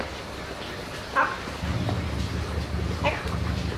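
Two short, sharp dog yips, one about a third of the way in and one near the end, over a low steady motor hum that sets in about halfway.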